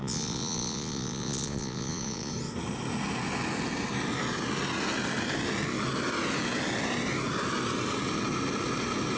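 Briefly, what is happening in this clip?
Jeweler's soldering torch flame hissing steadily while heating a large silver piece to dry the flux before soldering, with a ventilation fan running.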